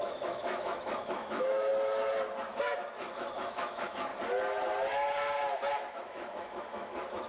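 NZR J class 4-8-2 steam locomotive J 1234 working along the line with rapid exhaust beats and sounding its steam whistle: a blast about one and a half seconds in, a short toot just after, then a longer blast whose pitch bends up and back down.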